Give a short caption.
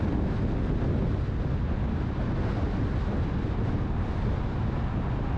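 A car driving at a steady speed on a paved road: a constant low rumble of tyre and road noise mixed with wind rushing over the microphone.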